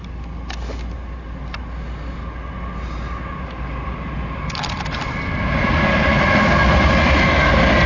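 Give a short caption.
CSX intermodal freight train passing close by: a low rumble that slowly builds.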